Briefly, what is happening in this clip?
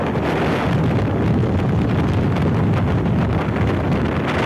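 Steady wind rush over the microphone of a moving motorcycle, with a low rumble of engine and road noise beneath it.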